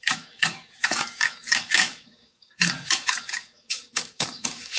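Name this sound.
brush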